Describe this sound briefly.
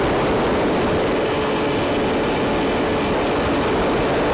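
Loud rushing wind noise on the wing-mounted camera's microphone of a flying model airplane, with the faint steady whine of its motor and propeller underneath.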